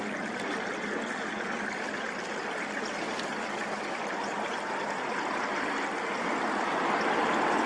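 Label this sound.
running water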